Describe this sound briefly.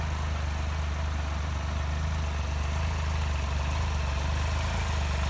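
Triumph Tiger Explorer XC's 1215 cc three-cylinder engine idling steadily through an aftermarket Arrow exhaust can.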